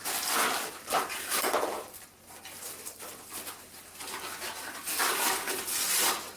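Clear plastic packaging crinkling and rustling in bursts as small parts are unwrapped by hand, with a quieter pause in the middle.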